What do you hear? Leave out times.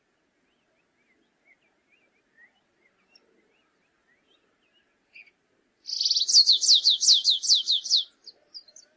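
Canário-rasteiro (stripe-tailed yellow finch) singing: two quick phrases, each a fast run of repeated high notes that sweep downward.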